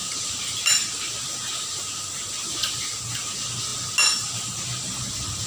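Metal spoon and fork clinking against the dishes, including a glass bowl of curry. There are two sharp clinks with a short ring, about half a second in and about four seconds in, and a lighter tap between them.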